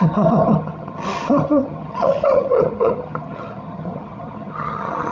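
A person's voice in short broken sounds, like laughing or murmuring, for about three seconds, then a brief breathy sound near the end.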